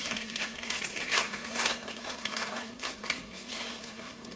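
Plastic wrappers of individually wrapped American cheese slices crinkling and rustling as they are handled and peeled off, in quick irregular crackles that thin out near the end.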